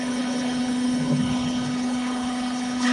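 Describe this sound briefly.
3-axis CNC machining centre for aluminium profiles running, with a steady electric hum. A high-pitched spindle whine cuts in and out several times.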